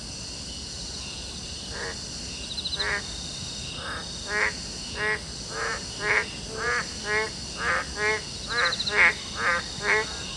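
A frog croaking over and over in short calls, about two a second, starting about one and a half seconds in and getting louder, over a steady high chirring of insects with a few brief trills.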